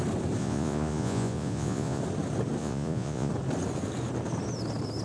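Motorcycle riding on the road: steady wind and road noise on the microphone, with the engine's low drone beneath it.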